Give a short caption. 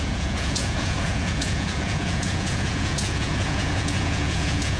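GE B23-7 diesel-electric locomotive's 12-cylinder FDL diesel engine running loudly as the locomotive pulls its train at low speed.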